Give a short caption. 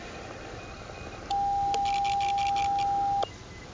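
Xiegu X6100 transceiver's built-in automatic antenna tuner matching on the 15 m band.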